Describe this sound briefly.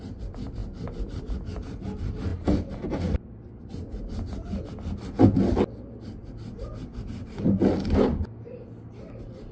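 Serrated knife sawing through a yellow honeydew melon's rind and flesh in repeated rasping strokes, with several sharp knocks along the way.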